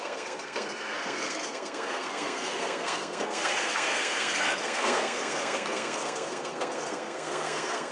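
CN freight train rolling past at close range: a steady, loud rumble and rattle of the cars' wheels on the rails, starting abruptly.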